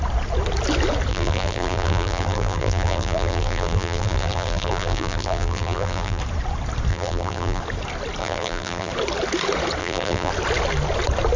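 Fast river current rushing and gurgling around a person wading chest-deep in a flooded spate river, as a steady noise with a few sharp ticks.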